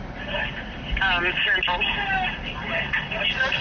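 A woman's voice talking over a phone's speaker, faint and thin with the narrow sound of a phone line.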